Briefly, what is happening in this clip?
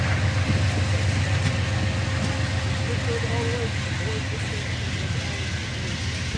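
Amtrak P42 diesel-electric locomotive running close by.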